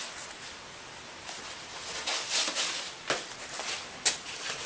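Soft rustling and handling noises close to a body-worn camera, with two sharp clicks about three and four seconds in.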